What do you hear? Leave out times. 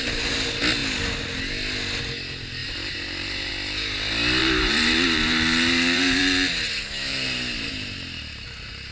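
TXR250X dirt bike engine on a dirt circuit, revving up and easing off again and again, its pitch climbing under throttle and falling away.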